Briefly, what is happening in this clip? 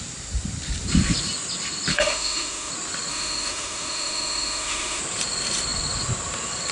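Insects trilling outdoors: one steady high buzz.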